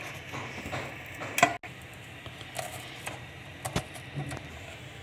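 A fork pricking holes in raw potatoes: faint, irregular clicks and taps, with one sharper click about one and a half seconds in.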